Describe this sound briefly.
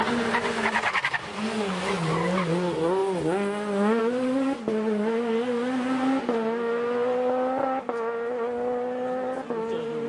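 Two rally cars pass one after the other, each accelerating hard up through the gears. The engine note climbs, drops at each upshift and climbs again.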